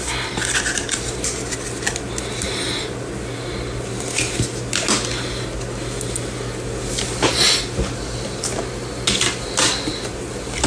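Trading cards being handled: soft slides and rustles with scattered sharp clicks, over a steady low hum.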